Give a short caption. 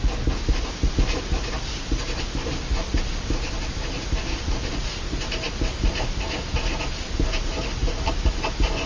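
Felt-tip marker writing a line of text on a sheet of paper: a faint, continuous run of many short strokes.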